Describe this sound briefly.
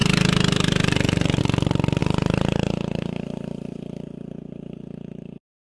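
Coleman CT200U mini bike's single-cylinder four-stroke engine running as the bike pulls away, its sound fading as it moves off. After a brief cut to silence, a loud low rumble heard from inside a moving car's cabin.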